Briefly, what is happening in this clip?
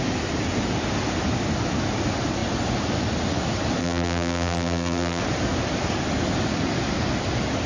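Chitrakote Falls on the Indravati River, a wide waterfall running brown and in heavy flow, giving a steady deep rush of falling water.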